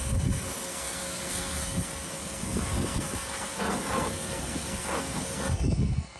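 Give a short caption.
Pressure washer running, its wand spraying hard paving with a steady hiss over a constant hum.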